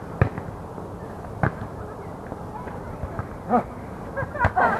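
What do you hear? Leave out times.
A volleyball being struck by players' hands and forearms during a rally.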